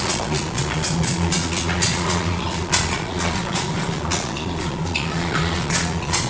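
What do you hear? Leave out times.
A dog moving about.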